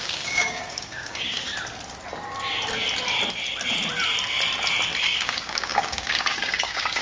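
Hot oil sizzling as tempeh fries in a steel wok, with a metal spatula and a perforated steel skimmer clinking and scraping against the wok as the fried pieces are lifted out of the oil.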